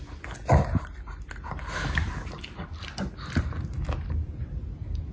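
A Shih Tzu chewing a blueberry taken from a fork, with faint wet crunching and smacking. There is a sharper click about half a second in.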